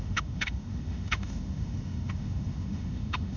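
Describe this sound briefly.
Outdoor ambience.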